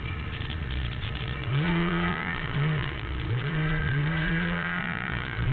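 Snowmobile engine idling steadily, then revved three times, the pitch climbing, holding briefly and dropping back each time.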